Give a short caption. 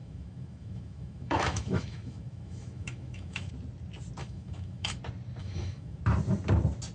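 Unboxing handling noises: rustling and scraping of cardboard packaging and a card booklet, with several sharp knocks as pieces are set down on the table, over a steady low hum.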